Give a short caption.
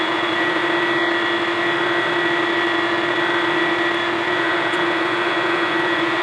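Vertical milling machine running steadily while a small drill bores into the edge of a metal disc, with a steady hiss from the mist-coolant nozzle at the bit.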